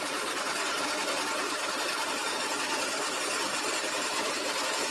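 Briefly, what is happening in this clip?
Bandsaw running and ripping a wooden board lengthwise: a steady, loud cutting noise.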